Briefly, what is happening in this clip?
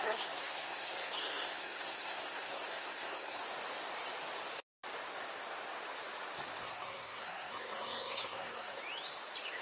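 A chorus of insects trilling steadily at a high pitch.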